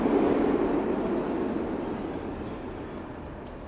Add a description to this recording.
A couples of trains passing through this underground railway station in Budapest. I was walking through here and the natural reverb of the place was so nice that i decided to take a few minutes and record it. Recorded with a Zoom H6 XY mic.